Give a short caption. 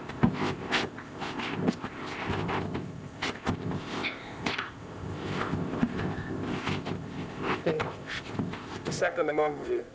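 Two people in jiu-jitsu gis scuffling and going down onto a mat during a full-speed takedown: repeated short thumps, shuffling feet and gi fabric rustling.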